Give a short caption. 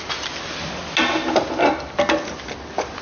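Irregular metallic clicks and clinks of hand tools and parts being worked on the underside of a car engine.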